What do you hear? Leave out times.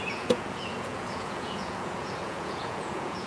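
Honey bees buzzing steadily over an open hive.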